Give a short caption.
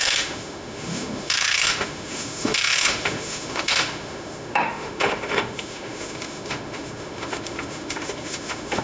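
Hand socket ratchet clicking with scattered knocks as rusty 14 mm cross-brace bolts are broken loose.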